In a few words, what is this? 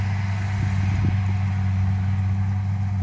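combine harvester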